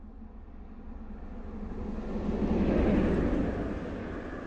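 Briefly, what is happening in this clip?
DB class 01 steam locomotive 01 202 and its train of coaches passing at high speed.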